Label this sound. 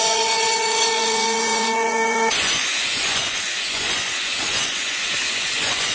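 table saw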